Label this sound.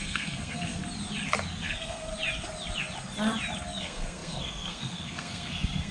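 bird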